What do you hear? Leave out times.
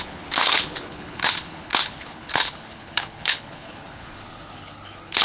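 A rifle fired repeatedly up into a tree at iguanas: about nine sharp cracks in quick, uneven succession.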